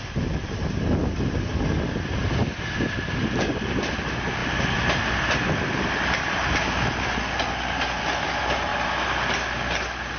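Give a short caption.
Ex-DB class 614 diesel multiple unit passing close by: its diesel engines running under load with a steady high whine, and its wheels clicking over rail joints as the cars go past.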